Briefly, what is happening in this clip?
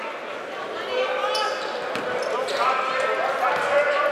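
Basketball dribbled and bouncing on a hardwood gym floor, in short knocks, over constant crowd chatter that echoes around a large gym.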